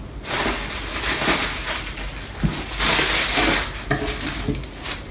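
Plastic bags crinkling and rustling as bagged stacks of plastic cups are handled inside a cardboard box, with small knocks, loudest about two and a half seconds in.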